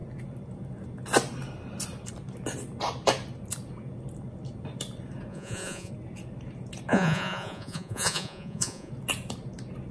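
Close-up lobster eating: irregular sharp cracks and clicks of lobster shell being pulled apart and sucked on, about eight in all, with a longer sucking sound about six and a half seconds in, over a low steady hum.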